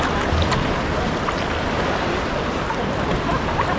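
Water lapping and gurgling against a sea kayak's hull, over a steady rush of wind and sea, with a few faint short high sounds over it.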